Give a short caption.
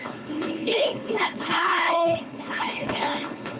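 Young children's high voices talking.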